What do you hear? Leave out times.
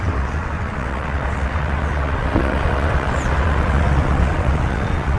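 Steady rumble of passing motor traffic, with a low engine hum that swells and fades, and a few faint, short, high chirps over it.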